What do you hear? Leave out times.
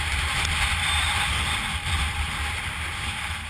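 Mountain bike ridden over a rough trail, its tyres rolling, with wind buffeting the GoPro action camera's microphone as a heavy rumble, and a couple of sharp knocks from the bike.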